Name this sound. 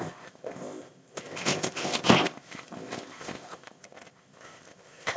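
knife cutting fabric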